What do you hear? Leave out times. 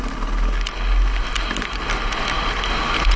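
Husqvarna dirt bike riding fast on a dirt trail, heard from the rider's helmet: a steady engine note under heavy wind buffeting on the microphone.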